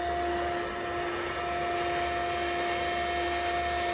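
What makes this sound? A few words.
machinery hum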